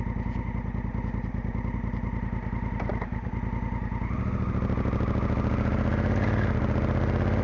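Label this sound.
motorcycle exhaust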